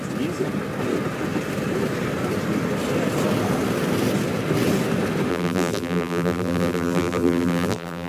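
Steady road noise inside a moving car's cabin, with indistinct voices mixed in. It cuts off sharply about seven and a half seconds in, and a few short voice sounds follow.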